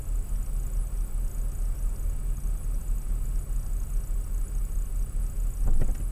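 Steady low rumble of a car idling at a standstill, heard inside the cabin, with a brief knock about five and a half seconds in.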